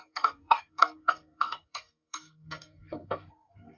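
Metal spoon knocking against the rim of a small ceramic bowl to tip chopped onion out: a quick run of sharp clinks, about three a second, thinning out and softening in the second half.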